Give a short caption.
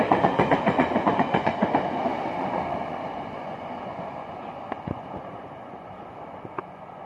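Taiwan Railways Chu-Kuang Express, a locomotive-hauled train of nine passenger coaches, passing straight through a station.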